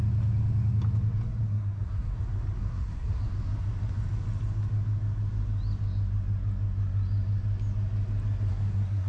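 Chevrolet Suburban running at low speed: a steady low engine and road drone whose loudness pulses evenly in the second half.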